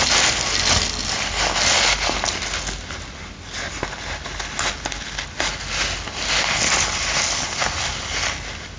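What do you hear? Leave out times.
Tiny foam beads and sprinkles spilling from a squeezed bag into a glass bowl.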